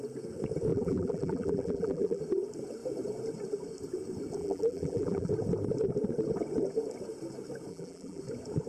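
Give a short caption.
Scuba regulator exhaust bubbles gurgling and crackling, heard underwater.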